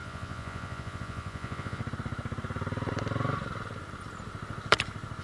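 Yamaha R15 V3's single-cylinder engine pulling the bike slowly along a rough dirt track. It gets louder as the throttle is opened a little past the middle, then drops back. There is a loud sharp clack near the end.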